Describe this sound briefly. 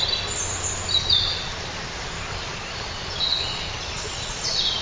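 Outdoor nature ambience: birds chirping and calling in short, scattered notes over a steady background hiss.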